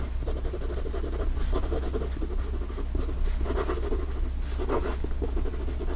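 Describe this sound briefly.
Fine steel nib of an Asvine V169 fountain pen writing quickly in cursive on notebook paper: an irregular run of soft pen strokes across the page.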